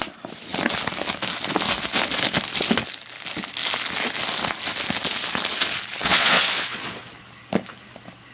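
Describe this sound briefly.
Clear plastic shrink wrap being torn and crumpled off an iPad box.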